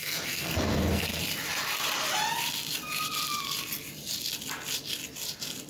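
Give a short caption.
Crinkling of a packet as dried herbs are shaken over a plate of breadcrumbs.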